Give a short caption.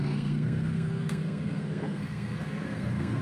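Low, steady drone of a motor vehicle engine running.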